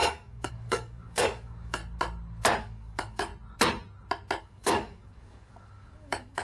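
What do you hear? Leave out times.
Hammer blows on the hard steel rod of a paint-roller handle, knocking it straight.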